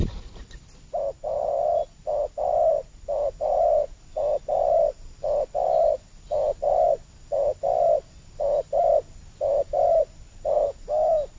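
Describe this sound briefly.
Spotted doves cooing.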